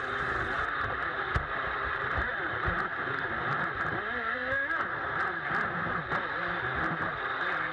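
Rushing river water around an RC jet boat's hull, picked up by the boat's onboard camera: a loud, steady, thin rush, with scattered small knocks.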